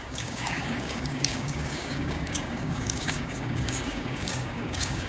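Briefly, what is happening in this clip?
Close-miked chewing and crunching of green papaya salad and fresh lettuce.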